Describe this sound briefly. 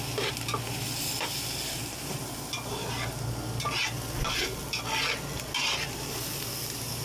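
Metal slotted turner scraping and knocking irregularly against an aluminium pot while diced onions and vegetables sauté in a little oil with a light sizzle, over a steady low hum.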